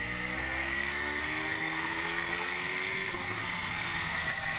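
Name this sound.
motorcycle engine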